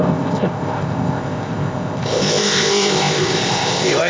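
A steady low engine hum, then a chainsaw that starts running loudly a little over two seconds in, its pitch swinging up and down as the throttle varies.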